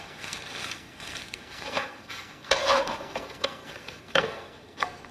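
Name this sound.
painting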